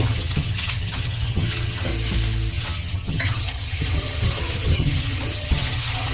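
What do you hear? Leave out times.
Eggplant strips and vegetarian mince sizzling as they are stir-fried in a hot black steel wok. A metal spatula scrapes and clicks against the wok now and then.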